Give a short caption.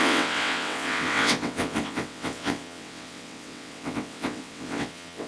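Tefal Effectis GV6720 steam generator iron in use.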